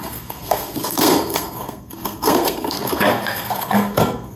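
A parcel being opened and its contents handled by hand: scattered taps, clicks and short rustles, the loudest a little under one and a half seconds in.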